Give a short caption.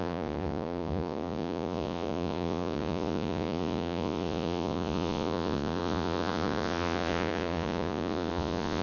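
Ocean surf breaking and washing up the beach, with wind buffeting the microphone.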